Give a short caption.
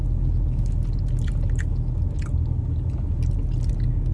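A person chewing cold teriyaki salmon close to the microphone: irregular wet mouth clicks and smacks, over a steady low hum.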